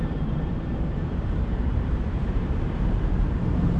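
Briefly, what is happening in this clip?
Diesel freight train working.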